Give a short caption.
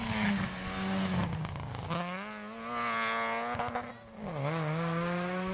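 Rally car engine running hard at high revs as the car passes on a special stage.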